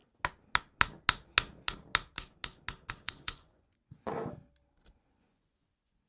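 Small hammer tapping the longer trigger-unit retaining pin into an HW30s air rifle's action: about a dozen quick, sharp strikes, about four a second. A short scrape follows.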